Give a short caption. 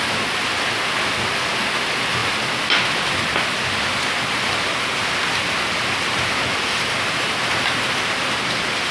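Steady, even rushing hiss, rain-like.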